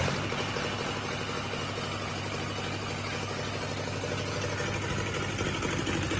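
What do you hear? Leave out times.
Lister HR4 four-cylinder air-cooled diesel engine running on its first run after a full rebuild.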